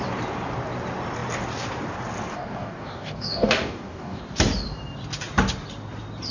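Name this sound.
camper shell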